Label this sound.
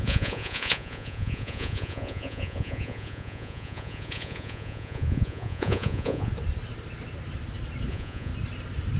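pebbles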